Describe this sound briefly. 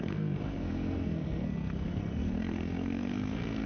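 2005 Yamaha YZ450F four-stroke single-cylinder motocross engine under hard riding, its revs rising and falling over and over, heard from a helmet camera on the rider.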